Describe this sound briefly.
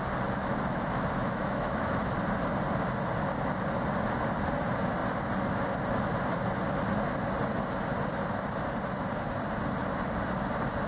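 Boeing 737-800's CFM56-7B turbofan engines at takeoff thrust during the takeoff roll.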